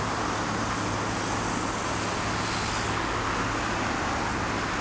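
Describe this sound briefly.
Road traffic passing.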